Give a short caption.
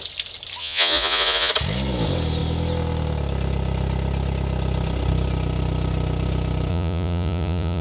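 Water hissing from the flush hose feeding the outboard.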